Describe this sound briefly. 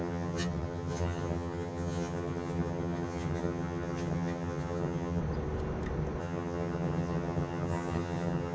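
A washing-machine wash motor running with a steady hum, with scattered light clicks and a few brief dips in level as it is handled. The owner suspects the motor is unbalanced.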